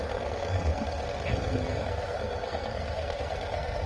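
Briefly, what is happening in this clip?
Fishing boat's engine running steadily at idle, a low rumble with a faint steady hum.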